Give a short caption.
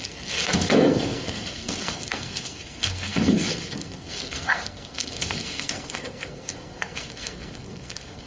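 Hitachi orbital sander running steadily on a wooden scabbard core.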